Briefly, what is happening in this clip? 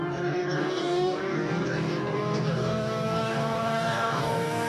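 A pack of Legends race cars running together, their Yamaha four-cylinder motorcycle engines revving high. Several engines overlap, each rising and falling in pitch as the drivers accelerate and lift.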